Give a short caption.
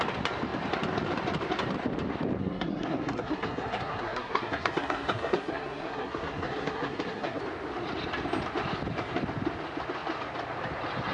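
Steam-hauled passenger train running past: the locomotive's exhaust chuffs and the coaches' wheels clatter on the rails.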